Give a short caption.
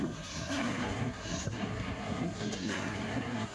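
Trial truck's engine working hard as the truck crawls nose-down through a deep pit. It swells and fades in a regular rhythm, with many sharp knocks.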